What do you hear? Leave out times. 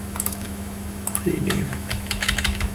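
Computer keyboard and mouse clicking: irregular, scattered key and button clicks over a steady low hum.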